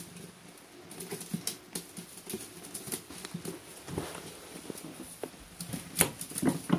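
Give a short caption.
Kittens playing in and around a wicker basket: small claws scratching and scrabbling on the woven wicker and pattering on a tile floor, an irregular run of light clicks and rustles.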